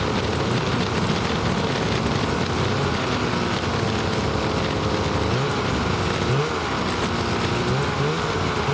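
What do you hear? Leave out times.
Ski-Doo snowmobile engine running at speed under a steady rushing noise, its pitch rising and falling several times as the throttle is opened and eased.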